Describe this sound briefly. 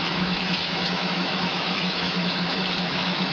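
Tap water running steadily into a stainless steel sink, splashing over a plastic container held under the stream, with a steady low hum beneath.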